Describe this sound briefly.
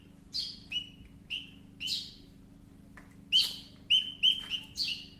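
Nestling birds begging while being hand-fed, giving many short chirps, each a quick falling note.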